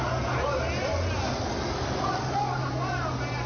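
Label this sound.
combine engine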